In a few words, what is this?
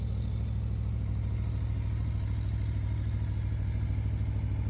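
motorcycle engine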